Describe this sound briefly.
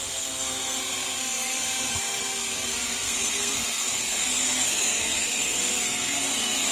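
Promark quadcopter drone's motors and propellers whirring steadily in flight, a high-pitched whine that grows slightly louder as the drone comes closer.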